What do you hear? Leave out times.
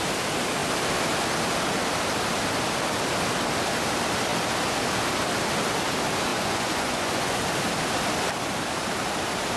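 Waterfall: a wide cascade of white water pouring over a rock ledge, making a steady, dense rush of water.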